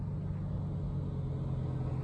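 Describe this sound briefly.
Car engine running hard.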